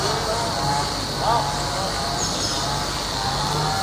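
Steady low hum of a distant farm tractor engine running, with faint far-off voices.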